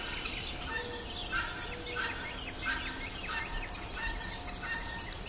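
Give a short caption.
A dawn chorus of insects giving a steady high drone.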